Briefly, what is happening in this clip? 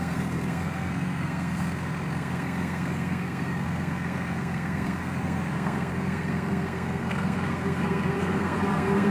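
Diesel engine of a JCB backhoe loader running steadily as it digs.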